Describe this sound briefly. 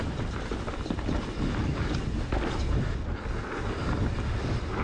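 Mountain bike descending a dirt trail at speed.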